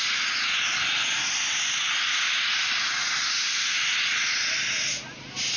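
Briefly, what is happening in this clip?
Ex-GNR V Class 4-4-0 steam locomotive No.85 Merlin blowing steam from its open cylinder drain cocks.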